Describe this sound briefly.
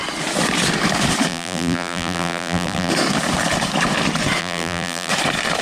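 Nylon tent fabric and an inflatable sleeping pad rustling and crinkling as they are handled, with many small clicks and knocks.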